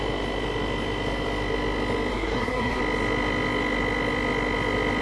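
Home espresso machine's pump humming steadily while it pulls a shot of espresso.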